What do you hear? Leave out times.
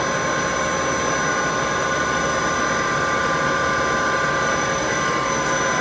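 HDPE pipe extrusion line machinery running steadily: a constant mechanical drone with several steady whining tones over it.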